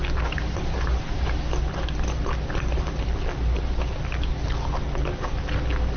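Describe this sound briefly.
A person chewing and biting raw salmon sashimi: a run of many small mouth clicks.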